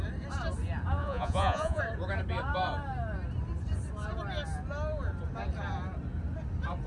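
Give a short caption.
1934 Blackpool open-top boat tram running along the track, a steady low rumble, with passengers chattering throughout.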